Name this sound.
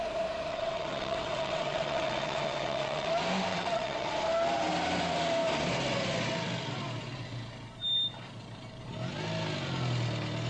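vehicle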